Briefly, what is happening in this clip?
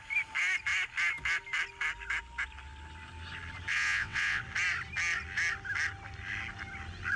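Ducks quacking in rapid runs of calls.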